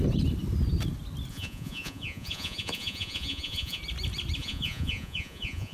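A small bird sings a fast, even trill of high notes for about three seconds, starting about two seconds in, with scattered single chirps around it. A low rumbling noise in the first second and a few light clicks lie beneath.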